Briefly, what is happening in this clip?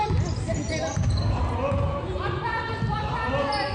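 A basketball dribbled and bouncing on a hardwood gym floor, with players and spectators calling out over it, echoing in the gym.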